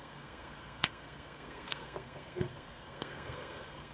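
Sony CFD-S01 boombox's CD drive reading a freshly loaded disc: a few faint clicks and ticks from the mechanism, a sharper click about a second in and a soft knock past the middle, over a low steady hum.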